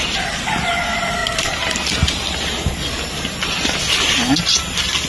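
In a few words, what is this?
rooster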